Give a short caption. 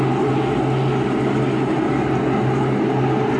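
HO-scale model train running along its track, heard close up from a camera riding on it: a steady electric-motor hum with the rolling noise of wheels on rails.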